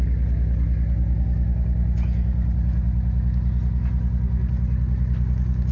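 Engine of a delivery truck idling steadily, a low, even throb.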